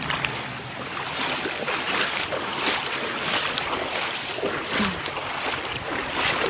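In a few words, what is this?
wading footsteps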